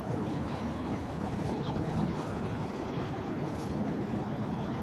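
Steady low rumble of distant city road traffic in the open air.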